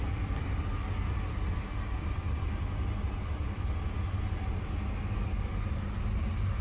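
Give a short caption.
Steady low rumble inside a passenger train carriage.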